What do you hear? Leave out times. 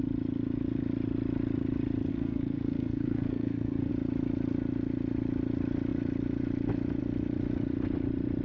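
Dirt bike engine running steadily at idle, its pitch drifting slightly.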